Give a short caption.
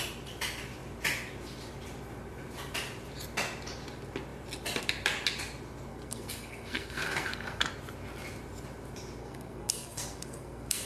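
Die-cast model car parts clicking, scraping and lightly knocking as they are pried apart by hand with a thin metal tool. The clicks come irregularly.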